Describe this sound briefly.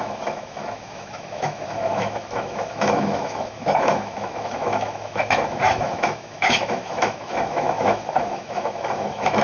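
Fingers rubbing and smoothing the wall of a soft, freshly coiled clay pot: a faint, irregular scraping with scattered small clicks and knocks.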